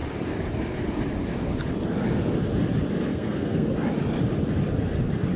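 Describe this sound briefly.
Wind buffeting the microphone over the rush of surf breaking on a rocky shoreline.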